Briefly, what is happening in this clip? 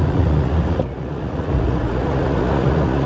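Steady in-flight noise inside a Cessna Citation jet's cockpit: air rushing past and the turbofan engines' low drone.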